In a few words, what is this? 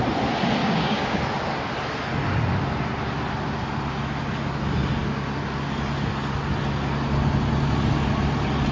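diesel engine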